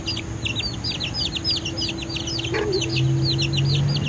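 Birds chirping in a fast, continuous stream of short, high, falling chirps, with one short, lower hen's cluck about three seconds in. A faint low hum joins soon after the cluck.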